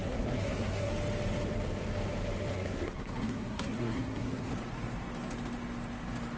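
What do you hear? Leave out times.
Claas Lexion combine harvester running steadily at harvesting speed, its engine and threshing machinery giving a constant low hum with a steady whine.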